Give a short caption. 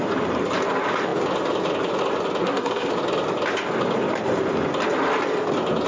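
Horizontal log splitter running steadily.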